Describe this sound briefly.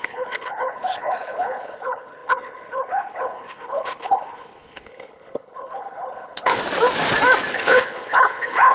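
A pack of hunting hounds giving tongue, several dogs barking in a quick, uneven run of barks.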